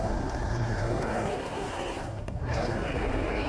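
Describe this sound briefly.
VKAR SCTX10 V2 1/10 4WD short-course RC truck driving hard across grass and onto dirt, its 3650 brushless motor whining over the noise of tyres spraying dirt.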